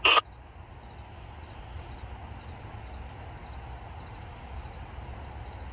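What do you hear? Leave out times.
Diesel locomotive air horn on an approaching BNSF train, sounding two blasts of a multi-toned chord.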